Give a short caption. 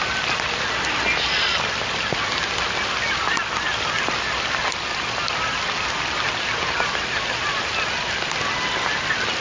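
A flock of Canada geese honking, many overlapping calls blending into a continuous chatter, with a few sharp clicks here and there.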